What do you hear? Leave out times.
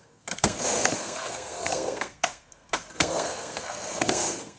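Skateboard wheels rolling back and forth on a wooden mini ramp. The rolling rises and fades with each pass, broken by sharp clacks of the board and trucks.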